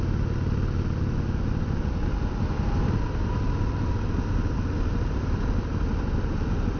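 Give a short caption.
1988 Harley-Davidson Heritage Softail's V-twin engine running steadily under way with its sidecar attached.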